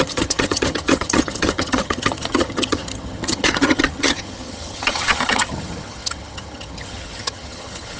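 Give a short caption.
Hard plastic center console trim of a 2003–2007 Honda Accord clicking and rattling as a screwdriver pries at the storage pocket. Irregular sharp clicks and small taps come in bursts, with quieter gaps between them.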